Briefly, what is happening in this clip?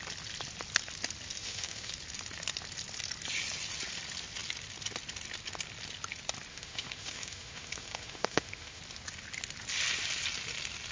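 Butter and an egg sizzling in a metal frying pan set on campfire embers, the sizzle swelling now and then, with scattered sharp crackles and pops from the burning logs.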